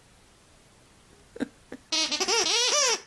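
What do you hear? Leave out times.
Squeaker inside a fabric dog frisbee being chewed by a puppy.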